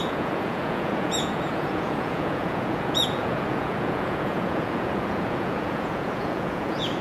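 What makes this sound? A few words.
bird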